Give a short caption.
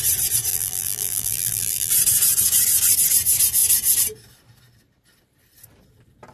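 Sharpening stone on a guided-rod knife sharpener's arm scraping along a chef knife's edge.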